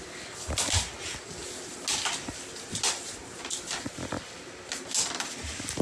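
Irregular knocks, thumps and rustles of people scuffling and moving about on a wooden floor, with a sharp thump about six seconds in.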